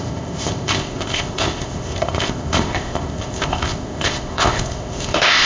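A tarot deck being shuffled by hand: a steady run of light card clicks and rustles, then a louder snap and a brief swish of cards about five seconds in.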